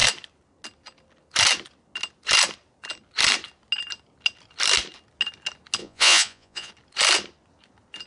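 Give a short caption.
Cordless impact wrench hammering the ring-gear bolts onto a limited-slip differential carrier in about twenty short bursts, with silent pauses between.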